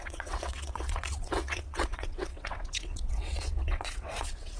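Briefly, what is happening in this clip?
Close-miked chewing and crunching of a spicy rice dish with shredded vegetables, with many small irregular mouth clicks and crackles.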